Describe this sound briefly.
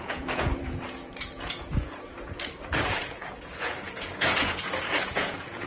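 Labradoodle puppies scuffling at play: an irregular run of scrapes, clicks and knocks from paws and bodies on the pen's pads and fleece and from the toys they bump.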